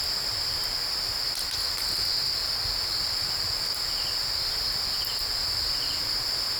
達保農場三區, 土坂, 達仁鄉 - Late night in the mountains
Late night in the mountains, Insect noise, Stream sound